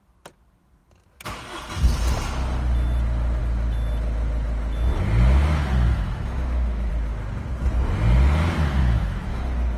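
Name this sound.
diesel engine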